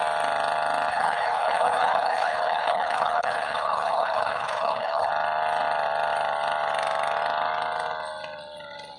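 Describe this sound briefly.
Backpack brush cutter's small engine running steadily, its pitch wavering a little.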